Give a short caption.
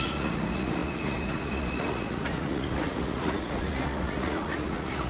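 New York City subway train pulling out of the station and running into the tunnel.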